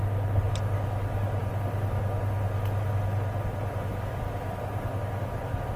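Steady low hum and hiss of background noise picked up by the microphone, with two brief clicks, one about half a second in and one about two and a half seconds in, typical of mouse clicks.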